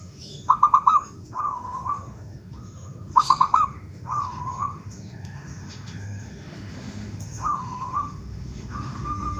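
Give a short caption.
Caged zebra dove (perkutut) cooing.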